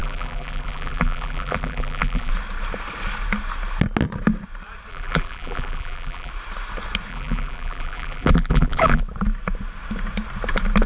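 White water rushing and splashing around a plastic whitewater kayak as it runs a river rapid, with frequent sharp knocks and splashes from paddle strokes and waves hitting the boat.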